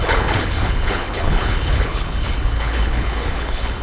Walking in the alley, Old shopping street, Traffic sound, raindrop sound